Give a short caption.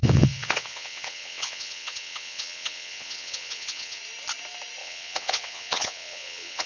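CNC plasma cutter cutting steel plate.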